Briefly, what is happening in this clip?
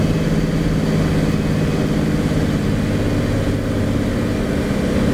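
Cabin sound of a Beechcraft Bonanza's six-cylinder piston engine and propeller at low landing power through the flare, touchdown and rollout.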